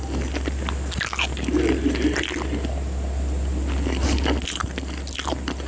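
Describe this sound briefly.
Close-miked chewing of a mouthful of spicy schezwan noodles, with many short wet smacks and clicks of the mouth, over a steady low hum.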